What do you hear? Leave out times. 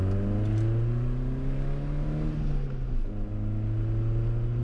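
BMW E30 318i four-cylinder engine with a sports exhaust, heard from inside the cabin: it pulls up through the gears.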